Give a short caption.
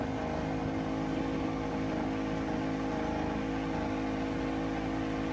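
Outboard motor running at steady high throttle, driving the boat along at speed; its pitch holds even throughout.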